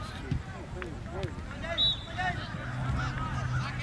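Shouts and calls of players and spectators at an outdoor youth soccer match, short and scattered. About two seconds in comes a brief high whistle-like chirp, and near the end a low steady hum.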